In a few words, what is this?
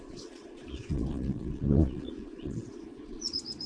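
songbird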